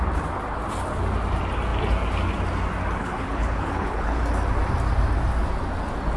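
Wind buffeting the microphone with a steady low rumble, over the hiss of bicycle tyres rolling on the road while riding, with faint scattered clicks.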